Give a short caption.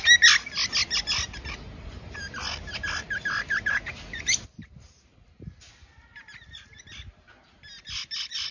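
Rapid trains of high, squeaky chirping calls from small animals, coming in bouts.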